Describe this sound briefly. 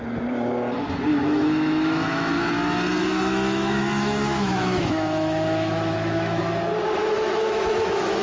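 BMW S54 3.2-litre straight-six of an E36 M3 hillclimb race car at full throttle, the engine note climbing through each gear and dropping sharply at each shift, several times over, as the car runs past.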